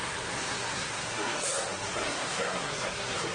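Steady urban street noise of traffic, with faint voices of people talking in the distance.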